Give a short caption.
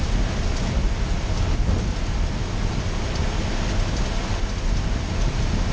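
Bus engine running and road noise heard from the front of the cab, steady while the bus drives along.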